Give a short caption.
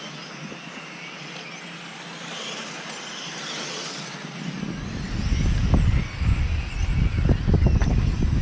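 Electric RC touring cars' motors whining as they lap the track, the pitch rising and falling as they speed up, brake and pass.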